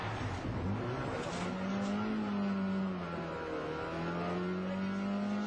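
Rally car engine heard from inside the cabin, accelerating hard after a bend. The revs climb, sag briefly around three and a half seconds in, climb again, and drop sharply near the end as the next gear goes in. Tyre and road noise runs underneath.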